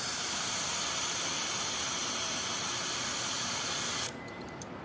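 Steady loud hiss, like rushing air or machine noise, that cuts off suddenly about four seconds in. A quieter background follows, with a couple of sharp clicks near the end.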